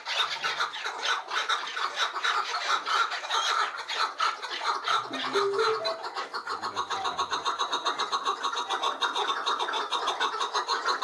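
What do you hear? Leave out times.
Several chukar partridges calling together in a fast, continuous chatter of short chuck notes: the excited calling of rival birds squaring off.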